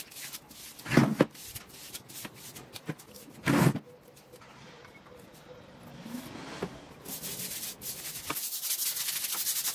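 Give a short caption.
Scrubbing on a hard surface.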